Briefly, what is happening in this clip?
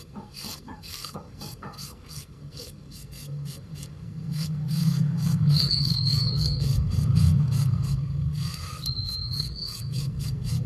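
Paintbrush bristles scrubbing orange watercolour across paper in a fast run of short, scratchy strokes. Later a louder low hum comes in underneath, with a few short high squeaks.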